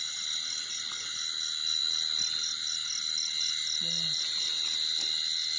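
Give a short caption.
Night insect chorus: crickets trilling steadily and high-pitched, with a faster pulsing chirp layered over the trill.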